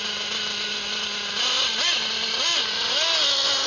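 Radio-controlled car's small motor holding a steady hum, then revved in several short rising-and-falling blips from about two seconds in as the car is driven.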